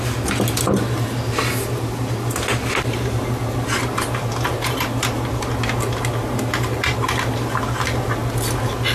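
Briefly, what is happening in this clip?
Light plastic clicks and taps as a small display circuit board is handled and pressed into place in a stereo's plastic front panel.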